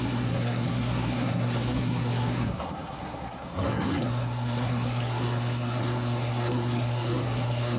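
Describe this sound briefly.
Maytag MHW5630HW front-load washer spinning its drum at high speed, around 1160 RPM: a steady hum of motor and drum.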